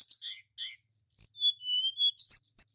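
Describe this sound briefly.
Male hill blue flycatcher (tledekan) singing in full voice: a fast, near-continuous stream of varied high whistled phrases, with quick up- and down-sweeping notes and trills broken by short pauses, mixed with sharp clicks.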